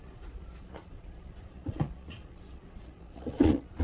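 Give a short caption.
A few light clicks, a sharper knock.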